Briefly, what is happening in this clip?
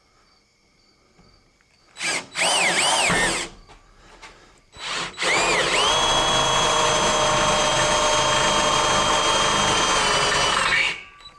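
An old cordless drill run in bursts while drilling into the rack: two short spin-ups.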